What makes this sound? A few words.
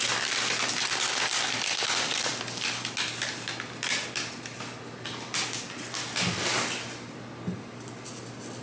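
paper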